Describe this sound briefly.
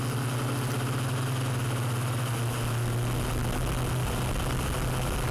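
Yuneec Typhoon Q500 quadcopter's electric motors and propellers whining loudly in flight, heard from the drone's own camera.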